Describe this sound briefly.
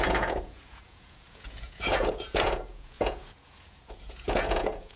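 Raw potato chunks dropped into a saucepan in a few handfuls with dull clunks.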